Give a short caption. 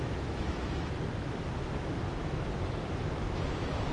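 Ocean surf: large waves breaking, a steady, unbroken rush of water.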